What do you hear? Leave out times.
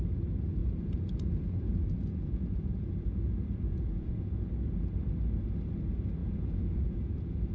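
Steady low rumble inside the cabin of a Boeing 737-800 on final approach, heard from a window seat over the wing: its CFM56-7B engines and the airflow around the wing.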